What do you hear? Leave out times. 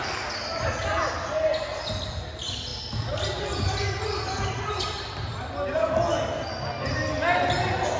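Basketball bouncing and sneakers on a hardwood gym floor under a steady din of spectators' voices, echoing in a large hall.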